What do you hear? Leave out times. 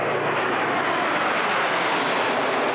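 Red Arrows' BAE Hawk T1 jets, with Adour turbofan engines, passing over in close formation.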